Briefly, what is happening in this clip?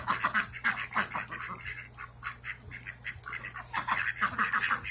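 A mixed flock of domestic ducks quacking continuously in short, overlapping calls as they follow close at a person's feet.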